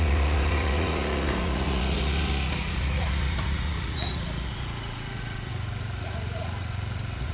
鎮安宮, 頭城鎮竹安里 - In the temple plaza
In the temple plaza, Traffic Sound, Children are playing basketball
Sony PCM D50+ Soundman OKM II